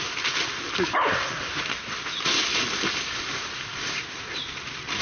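Dogs playing and running through dry fallen leaves, their paws crunching and rustling the leaves, with one sharp bark about a second in.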